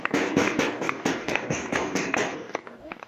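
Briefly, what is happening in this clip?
Spectators at a football match clapping.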